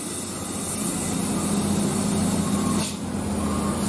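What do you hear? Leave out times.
Diesel engines of large tour coaches climbing a steep grade under load and passing close by, a continuous heavy engine drone that shifts in pitch as the buses go by.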